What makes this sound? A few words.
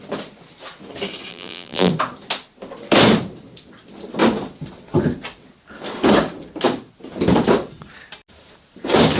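wooden hull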